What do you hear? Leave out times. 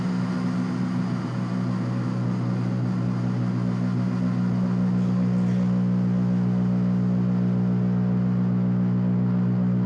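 Loud, steady low drone of several held low pitches with a rough wash over them.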